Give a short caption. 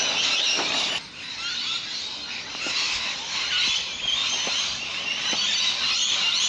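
A large flock of birds squawking and screeching in a shrill, chattering din.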